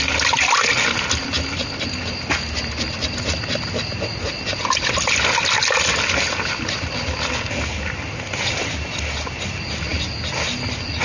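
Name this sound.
water splashing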